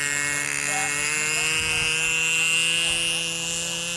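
Model autogyro's motor and propeller buzzing steadily, its pitch rising slowly.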